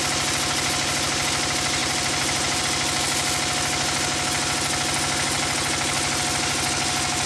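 Large vertical bandsaw mill running and sawing through a thick wooden slab. It makes a loud, steady machine drone with a fast, even pulsing and a constant steady tone on top.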